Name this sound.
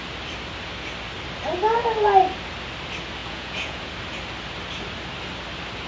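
vocal cry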